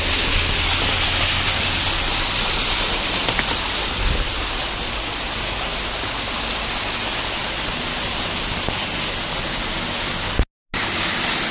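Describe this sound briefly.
Small waterfall cascade, water rushing steadily over rock slabs.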